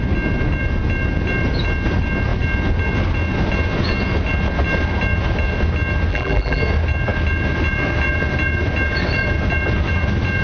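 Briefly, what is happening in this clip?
Freight train cars rolling past at a level crossing: a steady heavy rumble of steel wheels on rail, with a steady high-pitched tone running over it throughout.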